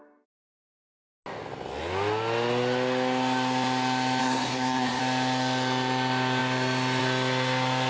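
Backpack leaf blower's engine spinning up, its pitch rising for about a second, then running steadily at full speed.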